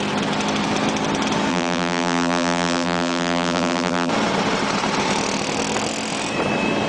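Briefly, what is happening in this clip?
Small scooter engines running steadily at cruising speed as a group of Vespa scooters rides in a line, with engine pitch shifting slowly as they speed up and ease off, over road and wind noise heard from one of the moving scooters.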